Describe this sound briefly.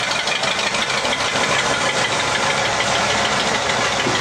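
Diesel engine sound of a Ruston 48DS shunter running steadily as it hauls a van, with a momentary dip in level late on.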